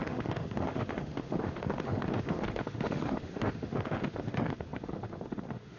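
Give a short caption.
Wind buffeting the microphone on a moving Bajaj Pulsar 150 motorcycle.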